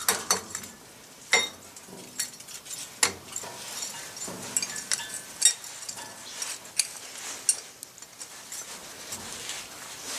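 Pliers clinking and knocking against a freshly poured, still-hot metal handwheel casting as it is worked loose and lifted out of the sand mold: a string of irregular sharp clinks.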